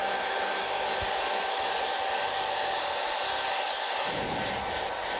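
Handheld hair dryer running continuously: a steady rush of air with a motor whine holding one pitch, blowing on wet acrylic paint to dry it. A low rumble joins the airflow about two-thirds of the way through.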